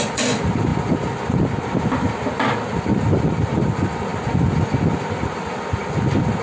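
A hammer tapping a steel punch against a metal drawer channel to start screw holes in the wardrobe's wooden side: two quick sharp taps at the start and a third about two seconds in. A low, uneven rumble runs underneath.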